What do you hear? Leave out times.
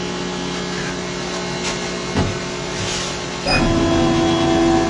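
Steady electrical hum of the powered-up CO2 laser cutter.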